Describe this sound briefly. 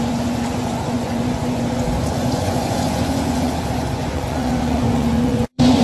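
Traffic driving through deep floodwater: a steady engine hum over a rushing wash of churned water.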